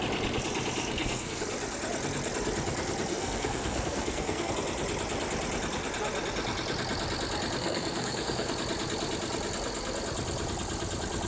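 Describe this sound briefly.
Tai Sang multi-head computerized embroidery machine running at speed, with sequin attachments on its heads: a steady, rapid mechanical clatter of needles stitching.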